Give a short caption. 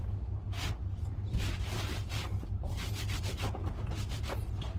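Oversized paint roller rolling paint onto a wall: faint, repeated rubbing strokes.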